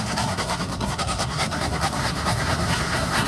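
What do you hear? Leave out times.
Soft sandpaper rubbing over the scuffed white leather toe of a Common Projects Achilles sneaker in quick, short strokes, smoothing the scuff.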